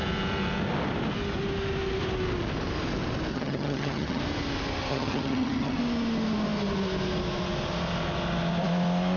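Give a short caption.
Suzuki sportbike engine at high speed, heard from on board over heavy wind rush.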